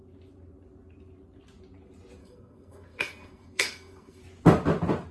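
Lip smacks from tasting a sip of drink: two short, sharp clicks about three seconds in, then a louder cluster of quick knocks near the end.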